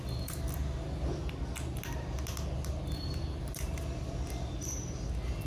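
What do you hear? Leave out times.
Small scattered clicks and light taps of fingers working a steel wristwatch with its caseback open, seating a new SR621SW button-cell battery, over a low steady hum.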